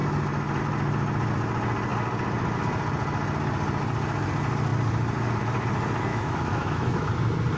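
Pan (disc) granulator for compost fertiliser running, its drive giving a steady engine-like low drone with a fast, even rhythm.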